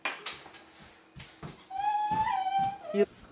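A dog whining: one high, steady whine about a second long, dipping slightly at the end. Before it come a few light clicks of a metal spoon against a plastic bowl.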